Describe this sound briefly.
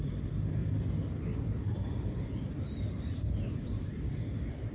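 Rural garden ambience.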